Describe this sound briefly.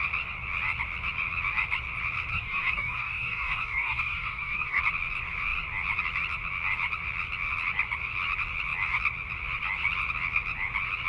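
A dense chorus of many Pacific tree frogs calling at once, their short calls overlapping into a continuous din. A faint low steady hum lies underneath.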